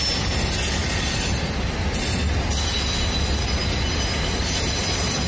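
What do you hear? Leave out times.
Union Pacific double-stack intermodal train's container-laden well cars rolling past with a steady rumble, the wheels giving short high-pitched squeals off and on.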